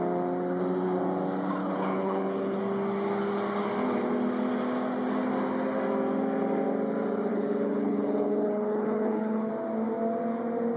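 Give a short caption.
Several cars on a road-racing circuit accelerating hard, their overlapping engine notes climbing steadily in pitch.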